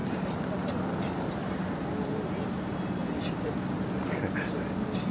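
Steady outdoor background hum of distant road traffic, with a few short high hisses over it.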